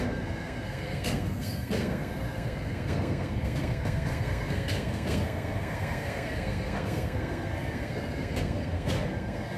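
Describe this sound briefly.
A freight train of container wagons passes a station platform, its wheels clattering over the rail joints. After a short cut, level crossing bells ring steadily and fast while a yellow diesel freight locomotive and its wagons pass through the crossing.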